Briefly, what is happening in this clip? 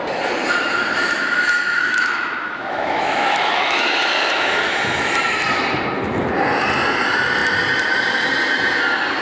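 Steady machinery noise of a CO2 stunning system.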